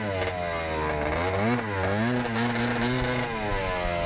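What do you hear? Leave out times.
Two-stroke snowmobile engine under way, revving up and down over and over.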